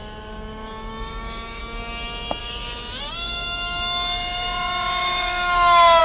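Grayson Monster 2400 kV brushless electric motor and 7x5 propeller of a foamboard RC delta plane whining in flight. A steady whine at about quarter throttle rises sharply in pitch about three seconds in as the throttle is opened to full, then grows louder as the plane makes a low pass and drops in pitch as it goes by.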